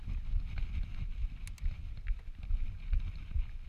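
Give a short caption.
Wind rumbling on a chest-mounted action camera's microphone as a 2017 Yeti SB5 full-suspension mountain bike rolls over a rocky dirt singletrack. Scattered clicks and rattles come from the tyres on gravel and from the bike's parts.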